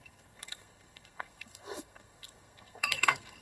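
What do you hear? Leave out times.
Close-miked chewing of a mouthful of rice and fried pork, with soft wet mouth clicks.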